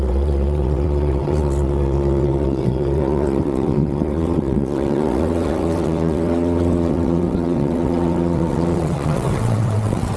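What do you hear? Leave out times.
Yamaha outboard motor on an inflatable boat running steadily as the boat gets under way.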